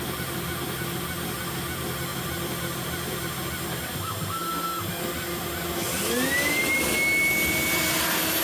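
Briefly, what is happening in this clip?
CNC router spindle running with a steady hum.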